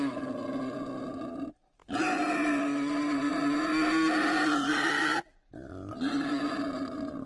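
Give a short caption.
Wild boar calls.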